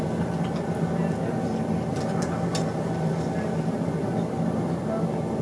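Indoor room tone: a steady low hum, like a household fan or furnace blower, with a few faint ticks between one and a half and two and a half seconds in.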